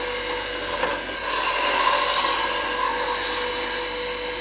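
Wood lathe running with a steady hum while a roughing gouge shaves a bone-dry spindle blank round: a rough, rasping scrape of the tool on the spinning wood.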